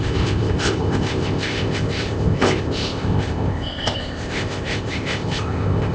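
A stiff-bristled hand brush scrubbing a soapy mountain bike's frame and tyres in quick, repeated back-and-forth strokes.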